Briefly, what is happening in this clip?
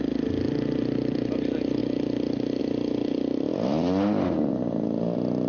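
Great Planes U-Can-Do RC plane's two-stroke gas engine running on the ground.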